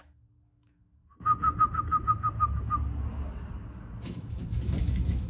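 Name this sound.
whistle chirps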